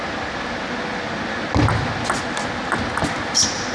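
Table tennis ball being played in a short rally: a sharp, loud crack of the serve about two seconds in, then a few lighter clicks of ball on racket and table, the last with a short high squeak.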